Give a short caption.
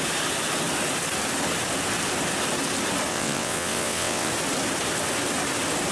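Heavy rain pouring steadily onto grass and trees as a dense, even hiss.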